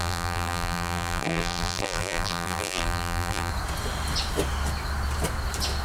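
A knife knocking and tapping while beef tallow is scooped from a can and spread onto butcher paper: a few sharp knocks, the loudest about one and a half seconds in, over a steady low hum.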